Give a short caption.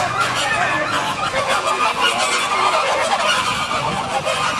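A flock of flamingos calling all at once, many honking calls overlapping in a steady, unbroken din.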